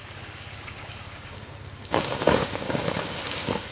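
Water poured from a small pot onto the hot embers of a campfire, hissing and spluttering loudly as it turns to steam. It starts suddenly about halfway through, after the steady rush of a shallow stream.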